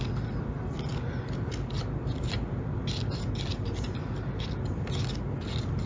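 A small plastic spoon stirring in a plastic candy-kit tray, giving faint, irregular clicks and scrapes as powdered omelette candy mix is stirred into water.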